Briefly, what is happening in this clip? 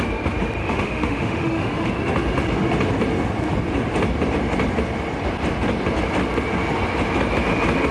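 Hankyu 1000 series electric train accelerating away from a station: its motors give a whine that slowly rises in pitch over the rumble of the cars and the clack of the wheels over rail joints.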